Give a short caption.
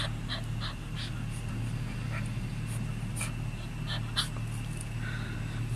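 Chow chow puppy's mouth sounds, small irregular wet clicks of licking and chewing at its paw, over a steady low hum.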